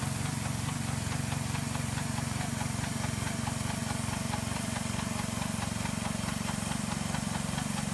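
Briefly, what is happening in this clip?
Small petrol engine on an airless line-striping paint sprayer running steadily at constant speed. A steady hiss over it comes from the paint spray guns.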